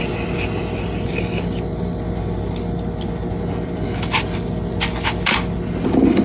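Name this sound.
deburring tool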